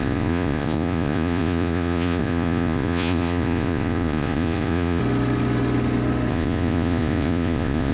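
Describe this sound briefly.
Hitachi mini excavator's diesel engine running steadily while its hydraulic arm pushes the bucket against a poplar trunk. Scattered sharp knocks and cracks come through at irregular moments.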